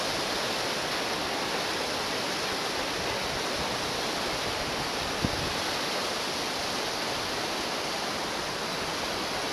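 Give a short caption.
Steady rush of a fast mountain river flowing below the bridge, even throughout.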